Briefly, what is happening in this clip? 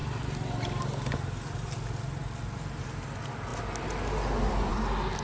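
Outdoor ambience.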